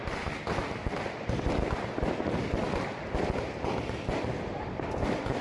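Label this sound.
firecracker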